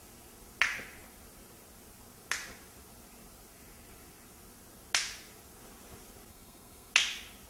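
Finger knuckles cracking as each finger is pulled in turn: four separate sharp pops, a second or two apart.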